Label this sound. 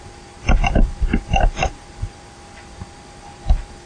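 clicks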